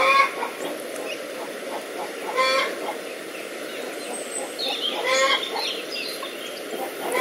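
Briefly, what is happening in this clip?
Poultry calling.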